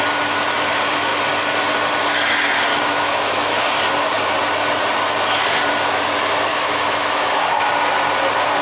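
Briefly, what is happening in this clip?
Nilfisk GS80 canister vacuum cleaner switched on with a click.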